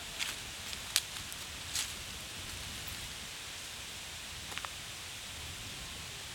Lazaretto, italian-slowenian border - wind in trees, afternoon ambience
afternoon at the border between Slovenia and Italy, near Lazaretto. Not much happens.
(SD702, Audio Technica BP4025)
6 September 2013, ~14:00